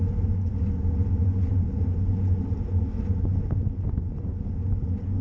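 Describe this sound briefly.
Steady low rumble of wind and road noise on a camera riding with a road bicycle at racing speed.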